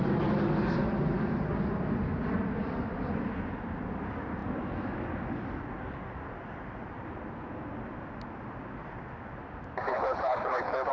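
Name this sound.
jet airliner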